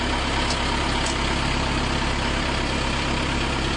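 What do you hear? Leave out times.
Engine of a 6-ton truck crane idling steadily, a constant low hum with a thin steady whine above it.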